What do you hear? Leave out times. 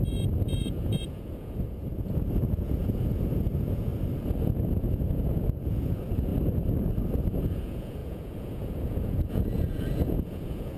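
Wind buffeting the microphone during a paragliding flight: a steady, low rushing noise that swells and eases.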